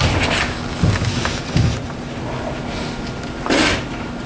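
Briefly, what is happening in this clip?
Paper pages of a book rustling as they are handled and turned: a few short rustles.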